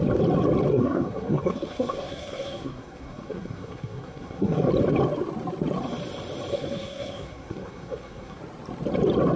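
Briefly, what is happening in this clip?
Scuba diver breathing through an open-circuit regulator underwater: a burst of exhaled bubbles rumbling past the housing.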